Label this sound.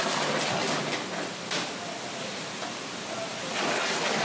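markers in bag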